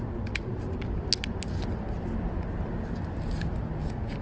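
A few small, sharp clicks and taps of the oil dipstick and its tube being handled, the loudest about one and a half seconds in, over a low steady background.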